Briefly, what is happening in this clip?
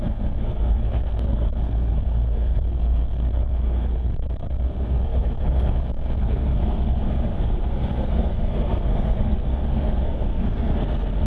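Car driving along a paved road, with steady engine and tyre road noise and a deep rumble that holds level throughout.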